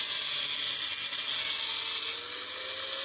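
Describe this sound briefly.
Knife blade ground against an electric grinder's spinning wheel: a steady high grinding hiss of steel on the wheel with the motor's whine underneath.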